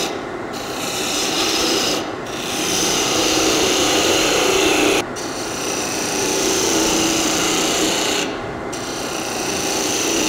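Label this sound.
wood lathe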